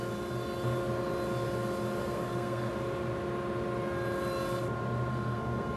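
Jointer running with its cutterhead spinning as a quarter-sawn white oak board is fed across it, a steady machine hum under the hiss of the cut. The cutting hiss stops about four and a half seconds in, leaving only the hum.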